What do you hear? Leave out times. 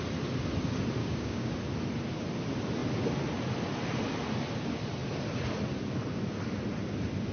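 Ocean surf breaking on a sandy beach.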